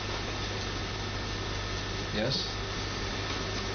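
Steady low electrical hum and hiss under quiet room tone, with a brief voice sound about two and a half seconds in.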